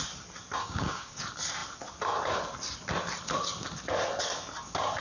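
Soft, irregular taps and knocks of a hand pressing and flattening a ball of maida dough on a large steel plate.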